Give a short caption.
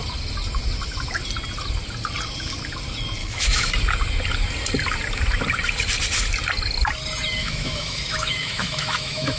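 Small pot and water being handled by hand: scattered light knocks of a pot being set down and moved, with small dribbles and splashes of water.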